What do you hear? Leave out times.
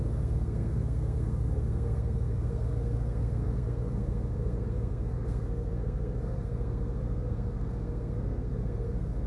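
Peterbilt 579 semi-truck's diesel engine and road noise droning steadily inside the cab while cruising on the highway.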